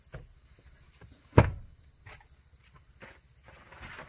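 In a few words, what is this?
car seat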